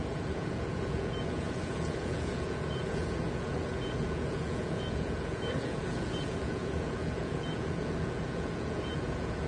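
Steady hum and hiss of running equipment, like a fan or compressor, with faint short high beeps about once a second.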